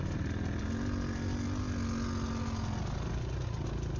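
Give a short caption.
Enduro motorcycle engine running under way, its revs rising and falling with the throttle.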